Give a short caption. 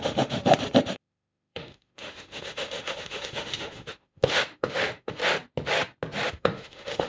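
Fabric ballet flat being scraped hard against rough surfaces in fast back-and-forth strokes, a rasping, sawing scrape that wears down the shoe. The scraping stops dead for short silences a few times.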